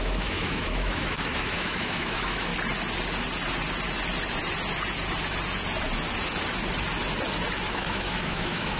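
Steady rain-like patter of water splashing as a dense crowd of Nile tilapia churns at the surface of a fish-farm pond. A single sharp click sounds about one and a half seconds in.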